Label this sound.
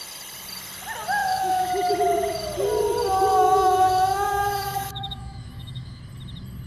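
owl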